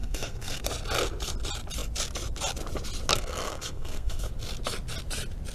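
Scissors cutting construction paper into a wavy strip: a steady run of short, irregular snips.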